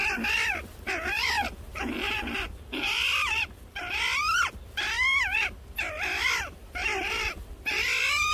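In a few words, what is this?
animal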